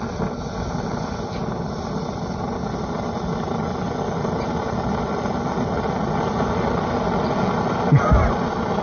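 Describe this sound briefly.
Old Primus-type stove burning unleaded petrol, its burner hissing steadily and growing slowly louder as it heats up and starts working.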